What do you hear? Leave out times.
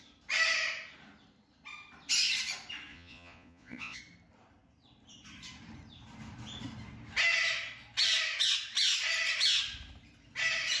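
Newly hatched parrot chicks in a nest box giving repeated short begging squawks, in clusters.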